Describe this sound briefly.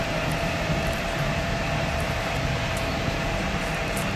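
Steady low drone of ship engines, with a fainter steady hum above it.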